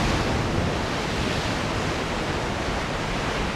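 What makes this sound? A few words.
ocean waves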